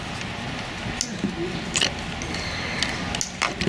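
A handheld clamp meter being moved from one cable to another: about four short, sharp plastic clicks as its jaws are opened and snapped shut, with faint handling in between.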